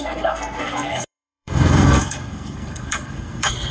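Hands working the brass nipple fitting of a gas stove's auto-ignition unit loose: handling noise with a dull bump about halfway, then two sharp metal clicks near the end.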